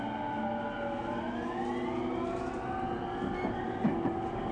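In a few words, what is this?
train inverter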